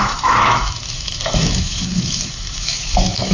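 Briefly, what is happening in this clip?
Spaghetti and sliced vegetables sizzling in a nonstick wok while a wooden spatula tosses them. A steady frying hiss runs under repeated scrapes and taps of the spatula against the pan.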